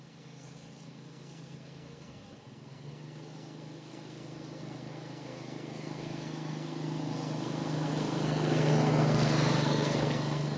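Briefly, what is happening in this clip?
A motor vehicle passing by.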